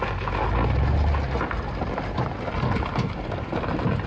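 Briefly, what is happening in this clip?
A vehicle on the move.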